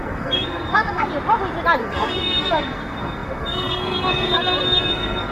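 A high-pitched vehicle horn sounding three times, a short toot and then two longer blasts of about a second each, over street traffic noise.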